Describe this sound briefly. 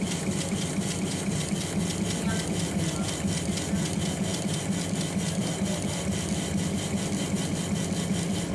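Laser engraving machine's head shuttling back and forth over MDF in raster engraving.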